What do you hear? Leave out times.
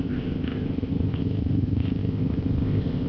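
Yamaha Raptor 700 quad's single-cylinder four-stroke engine running steadily under way on a dirt track.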